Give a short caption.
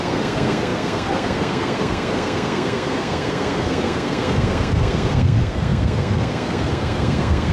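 Whitewater rapids rushing steadily.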